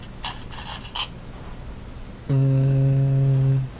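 Go stones clicking against each other as a hand picks through a bowl of stones, several sharp clinks in the first second or so. Then, about halfway through, a man hums on one steady low note for just over a second, louder than the clinks.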